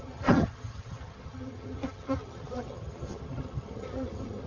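Honeybees buzzing over an open hive, a steady hum. A short louder sound stands out about half a second in.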